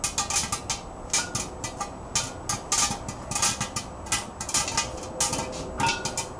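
Popcorn popping in the kettle of a 1955 Manley model 67 popcorn machine: rapid, irregular sharp pops, several a second, from a kettle in full pop.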